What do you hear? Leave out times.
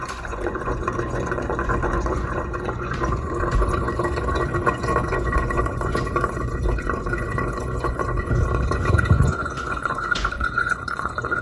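Seawater trickling and dripping through a paper coffee filter into a glass coffee server, straining out impurities.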